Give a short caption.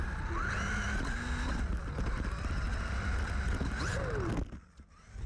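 Losi Mini-T 2.0's 6,000 kV Dynamite brushless motor and drivetrain whining, rising and falling in pitch with the throttle over a loud rumble of tires on carpet, heard from a camera mounted in the truck's body.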